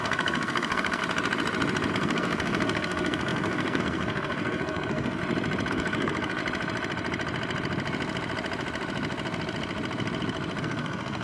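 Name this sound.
tractor engine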